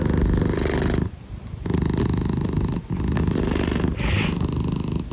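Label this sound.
cat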